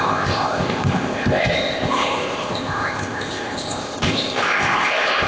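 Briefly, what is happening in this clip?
A basketball bouncing on a hardwood gym floor in short knocks during a youth game, under the voices of spectators and players calling out.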